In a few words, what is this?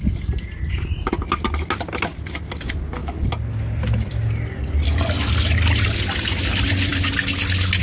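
water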